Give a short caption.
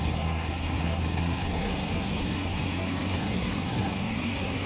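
Honda CB750 chopper's inline-four engine running under way on a winding climb. The revs rise and fall through the bends, and the pitch breaks and resets a few times, as at gear changes. A steady rush of wind noise runs under it.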